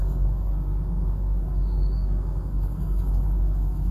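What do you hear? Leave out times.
Steady low background hum of room tone, with three faint, short high-pitched chirps.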